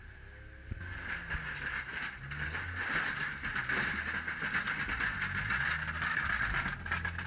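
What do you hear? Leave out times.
Snowmobile engines running at low speed with rattling and clattering, inside a narrow stone tunnel.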